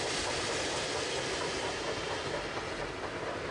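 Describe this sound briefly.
Steam locomotive hauling a train of coaches past, its rapid exhaust beats growing louder as it approaches.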